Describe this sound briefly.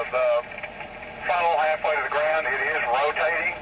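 Speech coming through an amateur two-way radio's speaker.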